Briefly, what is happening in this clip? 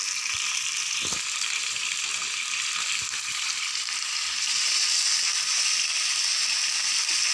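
Marinated beef tapa sizzling and frying in oil in a pan, a steady hiss.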